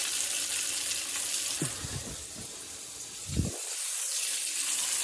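Flour-dredged chicken pieces frying in hot oil in a pan, a steady sizzle, with two dull knocks about one and a half seconds in and again near three and a half seconds in.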